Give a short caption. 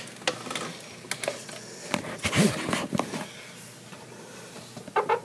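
Scattered light clicks and taps of a plastic action figure and its stand being handled.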